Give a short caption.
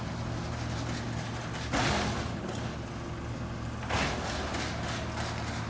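Amrep automated side-loader garbage truck running at low speed, its diesel engine a steady low hum.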